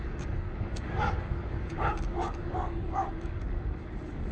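Dogs barking, several short barks between about one and three and a half seconds in, over a low rumble of wind and tyre noise from the moving bicycle.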